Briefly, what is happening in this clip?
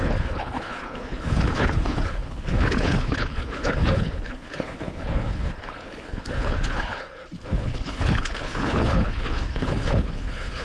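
Onboard sound of an enduro bike being ridden over a rough trail: wind buffeting the microphone and the bike rattling and rumbling over the ground, rising and falling in loudness.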